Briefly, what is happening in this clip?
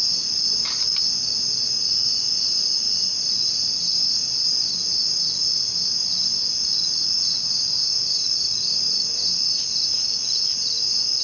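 A chorus of night insects: a steady, high-pitched, rapidly pulsing trill, with a fainter, lower steady trill that comes and goes.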